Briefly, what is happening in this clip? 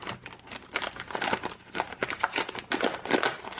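Foil wrapper of a Panini Select football card hanger pack crinkling and crackling in irregular bursts as it is torn open by hand.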